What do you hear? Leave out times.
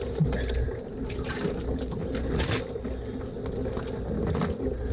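Steady hum of the boat's idling motor, with scattered knocks and clatter from handling the crawfish trap and its catch on the deck.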